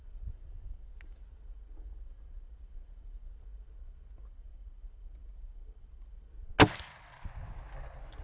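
A single .30-30 rifle shot about six and a half seconds in, by far the loudest thing, with a short echo trailing after it. A steady high-pitched insect chorus runs underneath.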